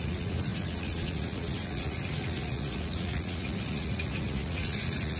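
Liver frying in hot oil in a frying pan: a steady sizzle that gets louder about five seconds in.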